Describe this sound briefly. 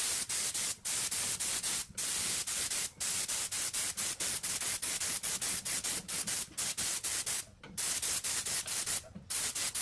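Air spray gun hissing as it sprays black paint onto a subwoofer's speaker basket.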